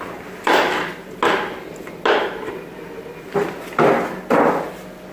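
Irregular knocks and clatters of paint cans and painting tools being handled on a floor, about six separate hits with short ringing tails.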